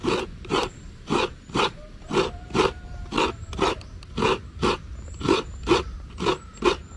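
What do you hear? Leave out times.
Coconut being grated by hand on the serrated blade of a stool-mounted coconut grater.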